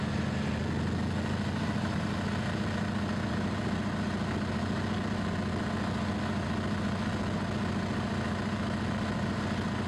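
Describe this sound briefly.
Single piston engine and propeller of a small single-engine plane running steadily through a landing approach, heard from inside the cockpit.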